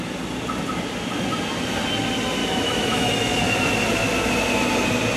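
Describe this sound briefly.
Alstom X'trapolis electric multiple-unit train pulling into the station platform and growing steadily louder as it approaches. A thin whine falls slowly in pitch as it brakes for its stop.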